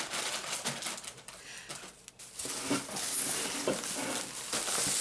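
Thin plastic shopping bag rustling and crinkling as hands rummage through it, loudest in the second half.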